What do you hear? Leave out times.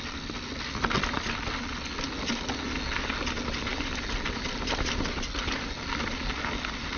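Mountain bike descending a bike-park trail: wind rushing over the microphone and a low rumble of tyres on dirt, with frequent rattles and knocks from the bike over rough ground.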